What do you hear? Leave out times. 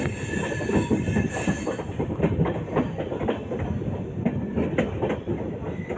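Moving express passenger train heard from an open coach door: steady running noise of the wheels on the rails, with rapid clicking and clattering over rail joints and points.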